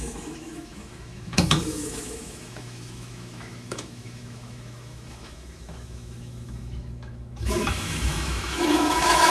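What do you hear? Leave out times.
A few knocks from a stall door and footsteps.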